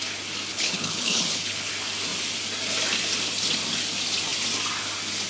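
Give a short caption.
Kitchen tap running steadily into a stainless steel sink while glasses are rinsed under the stream.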